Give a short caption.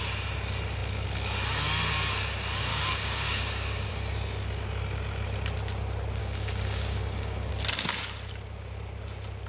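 Chainsaw running hard through the back cut of a live ash tree.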